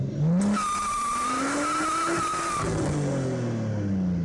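Nissan Skyline R34's RB25DET NEO turbocharged straight-six revved hard in a burnout, the rear tyres screeching for about two seconds as the revs climb. Then the squeal cuts off and the revs fall away.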